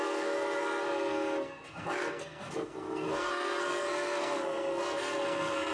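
Steam locomotive's chime whistle sounding a chord of several steady tones: a long blast, a short blast, then another long blast.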